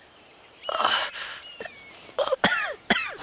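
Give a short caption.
A man coughing and gasping in strained, wheezing breaths, in several short bursts with choked, falling vocal sounds, as from someone badly wounded.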